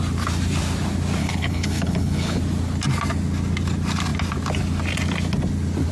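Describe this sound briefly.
Scattered light clicks and scrapes of small screws and plastic parts being handled and fitted into a switch-panel box, over a steady low hum.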